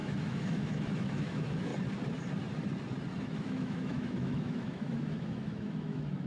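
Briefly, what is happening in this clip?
Audi RS4's engine running at high revs under throttle in third gear, heard from inside the cabin with road and wind noise.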